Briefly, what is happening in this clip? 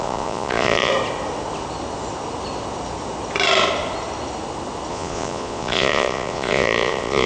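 Fallow deer buck giving its rutting groan: short, deep, belch-like calls.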